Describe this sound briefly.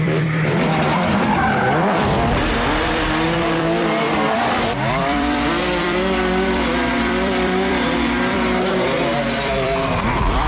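Ford Fiesta rally car's engine revving hard, its pitch rising and falling again and again, while its tyres squeal and skid through drifts and donuts.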